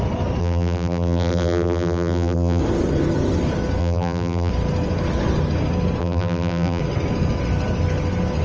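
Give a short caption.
Steady low mechanical rumble of a riverboat underway, running evenly without change.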